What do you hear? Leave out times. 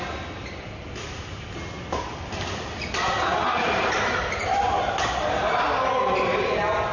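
Badminton rackets striking a shuttlecock during a rally, a string of sharp hits at irregular intervals. The hits echo in a large metal-roofed hall.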